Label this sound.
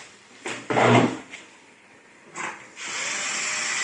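power screwdriver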